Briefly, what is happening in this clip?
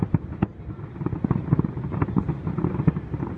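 Aerial firework shells bursting.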